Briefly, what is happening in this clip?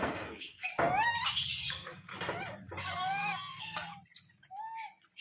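A troop of rhesus macaques feeding together: short squeals and chirping calls from several monkeys, with bursts of scuffling among them.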